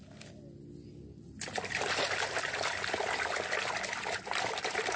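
Water splashing and sloshing as a hand scrubs plastic toy animals in a basin of soapy, muddy water. It starts suddenly about one and a half seconds in.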